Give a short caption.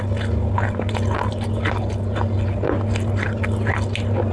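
Close-miked biting and chewing of a baked clay pot.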